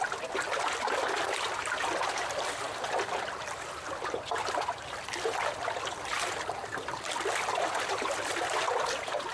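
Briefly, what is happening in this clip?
Small waves lapping against the hull of a wooden rowing boat.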